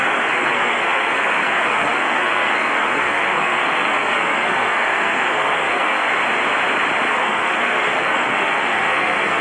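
Steady hiss of radio static from the aircraft's receiver, heard through the intercom while it is tuned to the practice ELT frequency during a direction-finding search.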